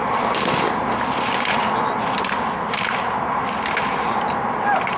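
Slalom gate poles clacking as a racing skier knocks them aside, a sharp clack about once a second, over a steady hiss.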